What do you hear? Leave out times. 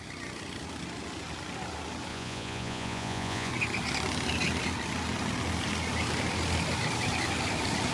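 Rental kart engines racing, several karts running together with engine notes rising and falling as they pass.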